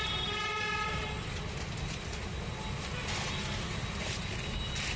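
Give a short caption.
Street traffic rumbling steadily.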